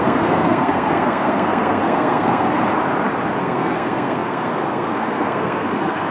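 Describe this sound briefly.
Steady hum of road traffic.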